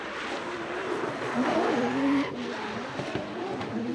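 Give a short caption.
A drifting BMW M3 E92 with a swapped-in Toyota 2JZ straight-six, its engine revving up and down over the squeal of spinning rear tyres.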